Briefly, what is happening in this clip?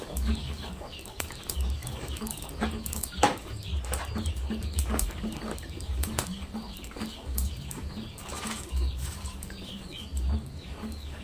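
Chickens clucking and chicks peeping close by, over a steady background of dense crackles and clicks.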